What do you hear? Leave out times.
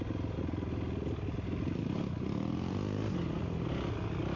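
Dirt bike engine running continuously while riding a dirt trail, its pitch rising and falling as the throttle is worked.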